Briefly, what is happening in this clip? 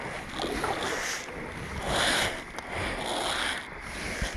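Kayak paddle strokes: the blades dipping and dripping water alongside a plastic sit-on-top kayak, in irregular swells of splashing.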